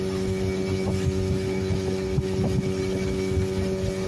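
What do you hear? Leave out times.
Motorboat engine running at a constant speed, a steady unchanging drone, with the rush of water and wind noise underneath.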